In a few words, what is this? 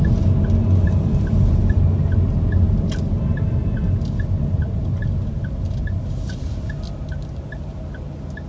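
car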